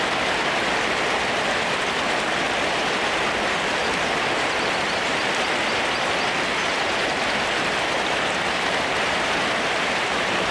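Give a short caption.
A steady, even rushing noise like running water, unchanging throughout, with no other sounds over it.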